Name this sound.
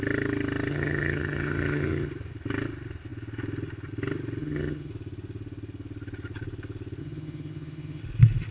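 ATV engine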